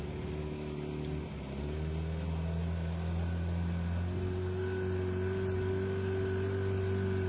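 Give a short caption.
A motorboat engine running at a steady speed.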